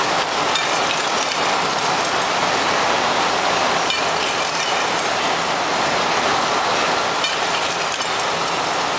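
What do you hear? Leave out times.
Glass vial forming machine running: a steady hiss, likely from its gas burner flames, with occasional light clinks of glass.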